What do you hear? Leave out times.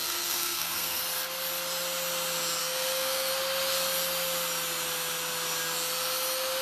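Handheld angle grinder with an abrasive disc grinding the edge of a sheet-metal panel. It runs steadily with a high rasp over the motor's whine.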